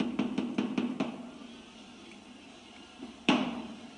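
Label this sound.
theatre staff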